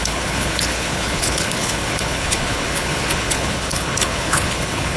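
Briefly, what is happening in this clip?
Hard-boiled eggshell crackling and clicking as it is cracked and peeled off by hand, with bits of shell dropping into a metal wok.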